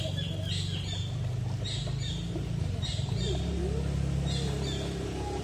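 Small birds chirping, short calls repeating once or twice a second, over a steady low hum.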